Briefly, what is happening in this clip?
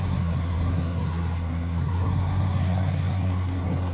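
Lamborghini Huracán GT3 race car's V10 idling, a low steady note that shifts slightly in pitch a few times, briefly dips.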